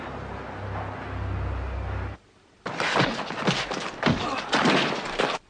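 TV-show soundtrack: a steady low hum, which cuts off for a moment just under two and a half seconds in. It is followed by a rapid run of thuds and knocks that go on to the end.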